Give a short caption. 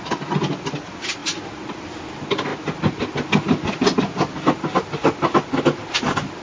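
Steel bar clamps clinking and rattling as they are set and adjusted on a pine cabinet.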